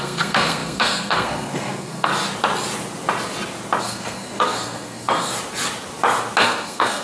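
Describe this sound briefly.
Writing strokes.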